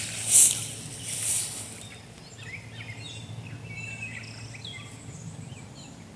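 Three footsteps about a second apart, then faint high chirping of birds.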